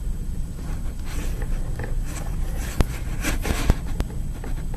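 A few short, sharp clicks of a pencil touching a clear plastic cup while nudging the floating staples, about three to four seconds in, over a low steady rumble.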